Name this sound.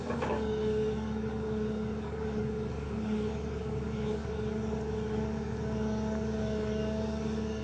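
excavator engine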